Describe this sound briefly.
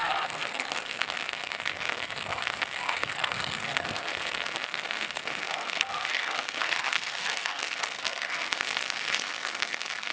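Rain pattering close to the microphone, a dense steady crackle, with distant shouts and calls from players.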